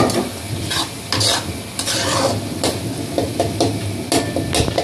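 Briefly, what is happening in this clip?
A steel spatula stirring and scraping a tomato masala in a black metal kadai, clinking sharply against the pan again and again over a faint sizzle of frying.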